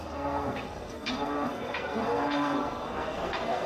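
A bovine lowing in three short calls, each rising and falling in pitch, with a few sharp knocks between them.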